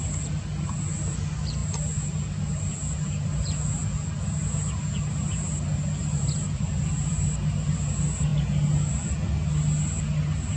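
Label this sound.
turboprop airliner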